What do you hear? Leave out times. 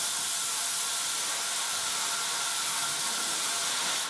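Airless paint sprayer's gun hissing steadily as it sprays PVA primer through a 1221 tip at about 2200 PSI, the trigger held down almost continuously.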